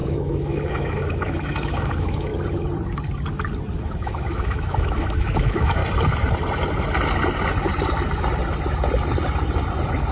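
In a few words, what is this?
water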